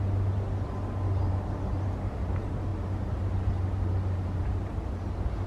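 Steady low rumble of distant road traffic, with an even hum underneath.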